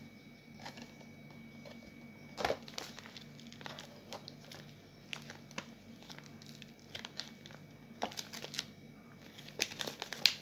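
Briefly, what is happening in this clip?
Clear plastic food wrapper crinkling and rustling as it is handled and pulled open, with scattered sharp clicks and taps of cardboard and plastic packaging.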